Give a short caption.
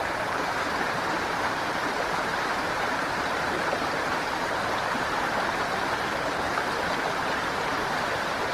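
Water rushing steadily over rocks in a shallow stream.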